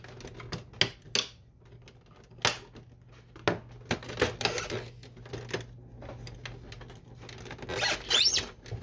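Plastic housing of a Canon Pixma MG6820 printer being pried apart with a flathead screwdriver: a string of sharp plastic clicks and snaps as the clips give, with stretches of plastic scraping and rubbing, and a brief squeak about seven and a half seconds in.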